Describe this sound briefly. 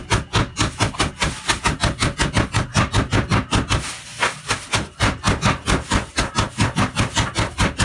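Oreo cookies being broken up by hand in a bowl.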